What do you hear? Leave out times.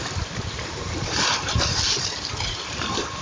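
Waves washing up and splashing against concrete steps at the edge of a dam reservoir.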